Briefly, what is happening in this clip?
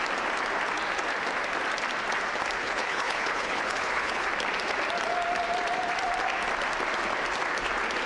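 Audience applauding: a long, steady round of clapping.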